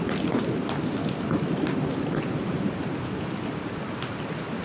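Rain in woodland: a steady pattering hiss with a scatter of louder single drops striking close by, most of them in the first couple of seconds.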